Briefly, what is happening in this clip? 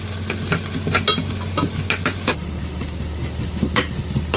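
Shrimp frying and sizzling in a nonstick frying pan as they are stir-fried with a spatula.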